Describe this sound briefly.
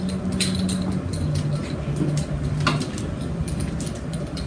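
Miniature schnauzer growling low and drawn-out in play while wrestling a kitten, with short clicks and scuffles of claws and paws on the tile floor.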